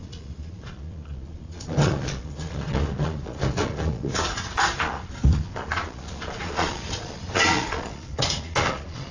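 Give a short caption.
Irregular metallic clicks, clinks and rattles of hand tools and parts in a sheet-metal fluorescent light fixture as the ballast is unfastened with a quarter-inch nut driver and its wires are handled.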